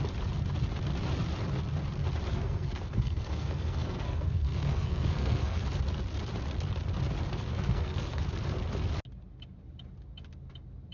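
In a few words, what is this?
wind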